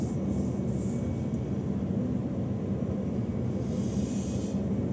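Steady low rumble of a car driving at highway speed, heard from inside: engine hum with tyre and wind noise. The hiss swells briefly about four seconds in.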